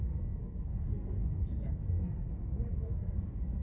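Steady low road and tyre rumble inside the cabin of a moving Tesla Model 3 Performance; the electric drive itself is nearly silent, so the rumble is road noise.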